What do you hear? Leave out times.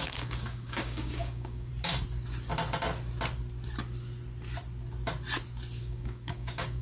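Foil wrapper of a Donruss baseball card pack being torn open and crinkled.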